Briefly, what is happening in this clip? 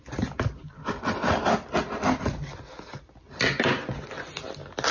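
Yellow packing tape and wrapping being peeled and torn off a small cardboard parcel by hand, in irregular rips and crinkles with short pauses.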